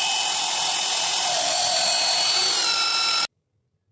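Band saw blade cutting through metal rectangular tubing: a loud, steady grinding with high-pitched ringing tones, cutting off abruptly about three and a half seconds in.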